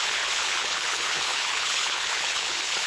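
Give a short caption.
Food deep-frying in a pot of hot oil: a loud, steady sizzle with a few faint pops.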